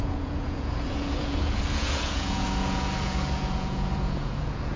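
City street traffic: cars and a truck running past with a steady low rumble, and wind on the microphone. A louder pass of vehicle noise comes about two seconds in, with a few steady engine-like tones that come and go.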